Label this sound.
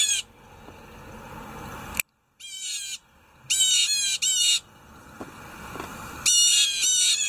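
blue jay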